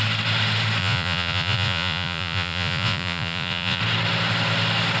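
Diesel tractor engines running steadily as two tractors pull round balers through the swath: a continuous low engine drone.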